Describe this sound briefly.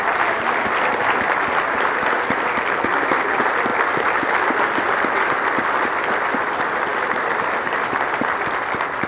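A congregation applauding: a steady, sustained round of clapping from many hands.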